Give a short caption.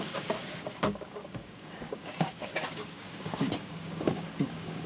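Cardboard box lid lifted off and the packing inside handled: a short scrape of cardboard sliding on cardboard, with scattered taps and knocks.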